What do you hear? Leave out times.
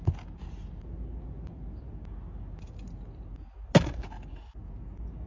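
A few sharp clicks and crackles of takeaway food and its paper cup and box being handled, over a steady low hum.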